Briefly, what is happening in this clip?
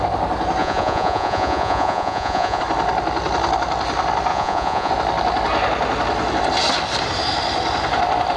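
Small motorboat engine running steadily.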